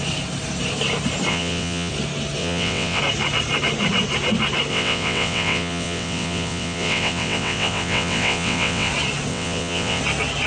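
Gloved hands rubbing and scrubbing the surface of a cast iron wok in quick repeated strokes, a rasping scuffing sound that comes in stretches, over a steady low hum.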